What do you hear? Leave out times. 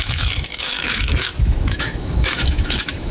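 Foil and printed wrapper of a large chocolate bar crinkling and crackling as they are peeled back by hand.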